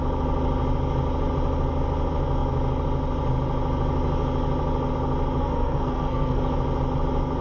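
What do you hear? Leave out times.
Single-engine light aircraft's piston engine and propeller droning steadily, heard from inside the cockpit on final approach.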